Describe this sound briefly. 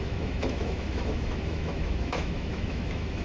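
Plastic snap clips of a Samsung UN65RU7100 TV's back cover giving way as the cover is pried loose.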